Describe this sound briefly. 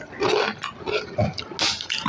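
Crisp fried aloo papad (potato wafer) being snapped by hand, bitten and crunched while chewing.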